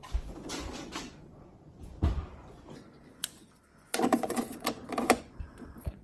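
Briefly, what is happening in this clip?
Light clicks, taps and knocks of hands handling plugs, cords and a portable power station.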